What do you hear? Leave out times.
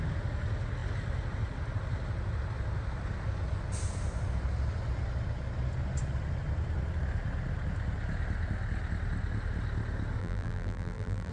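Heavy vintage trucks' diesel engines running at low revs, a steady deep rumble.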